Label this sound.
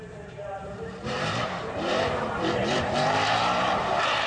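race truck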